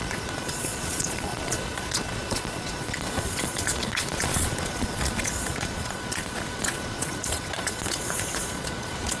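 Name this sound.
monkey chewing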